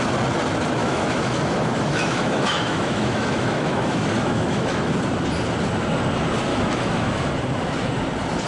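Mine tour train running through a narrow rock tunnel: a steady, loud rolling noise of wheels on rails, with a few short, sharp, higher sounds about one and a half seconds in and again near the end.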